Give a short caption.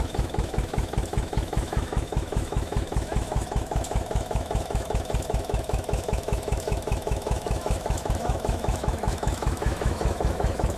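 An engine running steadily with an even, rapid thumping beat.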